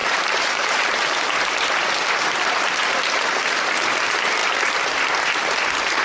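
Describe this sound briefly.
Theatre audience applauding, dense steady clapping of many hands that keeps up at an even level throughout.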